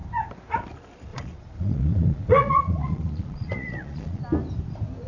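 Outdoor field ambience: wind rumbling on the microphone, with small birds chirping and one louder short call about two and a half seconds in.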